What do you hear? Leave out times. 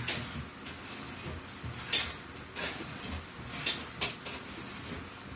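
Home strength-training machine clinking and knocking through a set of repetitions.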